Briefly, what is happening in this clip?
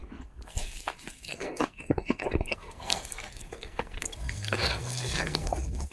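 Close-miked eating: biting, crunching and chewing into chocolate-coated donuts.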